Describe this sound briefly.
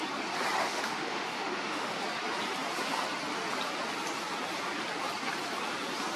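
Steady, even outdoor background hiss with a few faint ticks and rustles; no monkey calls stand out.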